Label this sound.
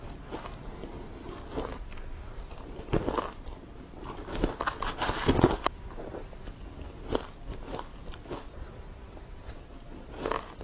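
ice chewing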